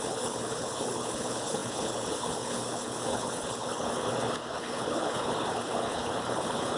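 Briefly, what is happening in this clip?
Steady hum and watery rush of aquarium air pumps and bubbling air-lift filters.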